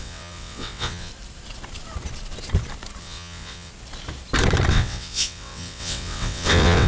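Two short bursts about two seconds apart from kick-starting a Yamaha PW80's two-stroke single-cylinder engine, which does not catch and keep running.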